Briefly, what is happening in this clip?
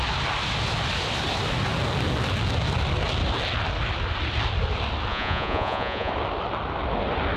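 Saab 35 Draken's single Volvo RM6 afterburning turbojet at full afterburner through the takeoff roll and climb-out.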